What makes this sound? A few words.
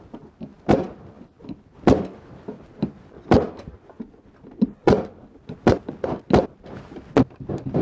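pneumatic stapler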